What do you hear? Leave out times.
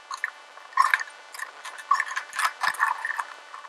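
Scattered short knocks, clicks and scrapes of wooden battens and hand tools being handled on a workbench as a wooden frame is put together.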